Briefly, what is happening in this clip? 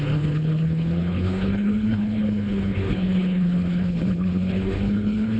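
Ford RS200 Evo's turbocharged four-cylinder engine under hard driving, heard from inside the cabin. The engine pitch climbs and drops again and again as the car accelerates, lifts and changes gear.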